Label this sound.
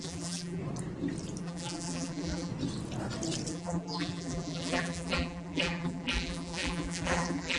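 food mixing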